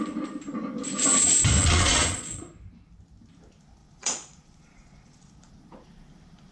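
Metallic clattering and rattling that ends in a heavy thump about one and a half seconds in, then a single sharp click in the quiet after it.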